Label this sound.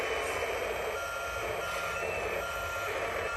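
reversing beeper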